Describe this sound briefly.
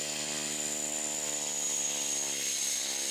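Cessna 208B Grand Caravan's PT6A turboprop running on the ground.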